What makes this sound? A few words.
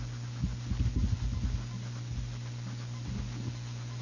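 keyboard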